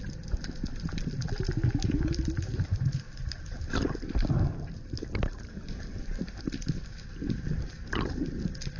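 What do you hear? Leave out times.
Underwater sound heard through an action camera's waterproof housing: a steady low, muffled rush and gurgle of moving water, with frequent short knocks and clicks.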